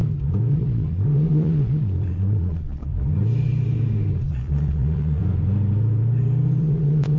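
A 2008 Corvette's supercharged, big-cam built LS3 V8 at low revs, its pitch rising and falling several times under light, uneven throttle. The big cam and blower make it hard to drive smoothly at low rpm.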